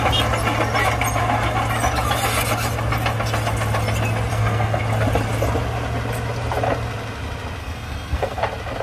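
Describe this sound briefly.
Diesel engine of heavy earthmoving equipment running.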